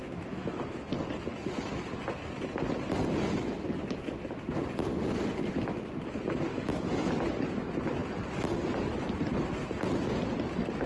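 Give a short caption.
Fireworks going off.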